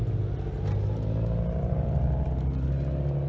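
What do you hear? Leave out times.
Engines and exhausts of lowered cars driving slowly off one after another: a deep, steady rumble.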